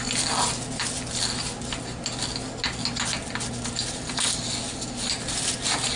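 A small stiff-bristle brush scrubbing a metal carburetor part clean of mineral spirits and grime: irregular scratching with many light clicks and clinks as brush and part knock together. A low steady hum runs underneath.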